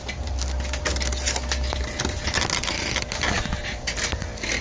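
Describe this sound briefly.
Scattered light clicks, taps and scrapes of handling, with the camera moving and hands working among the scooter's headlight wiring, over a faint steady hum.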